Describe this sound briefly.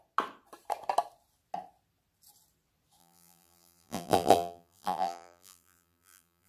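A glass nail polish bottle being handled and its cap twisted open.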